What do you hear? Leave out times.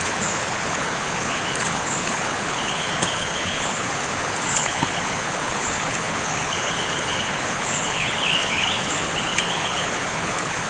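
Rainforest riverside ambience: the steady rush of a shallow rocky river under birds calling.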